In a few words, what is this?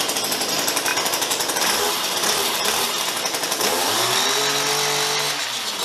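edger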